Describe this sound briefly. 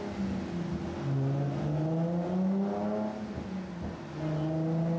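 Nissan 350Z's 3.5-litre VQ35HR V6, breathing through a Megan catback exhaust and Fujita dual intakes, running on a chassis dyno.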